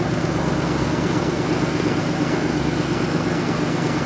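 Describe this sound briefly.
Pickup truck engine idling steadily.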